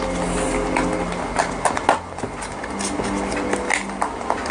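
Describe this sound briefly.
Paperboard packaging being handled: a small white cardboard box is turned over in the hands and its tucked end flap is pried open, giving scattered sharp taps and clicks of card against card and the tabletop.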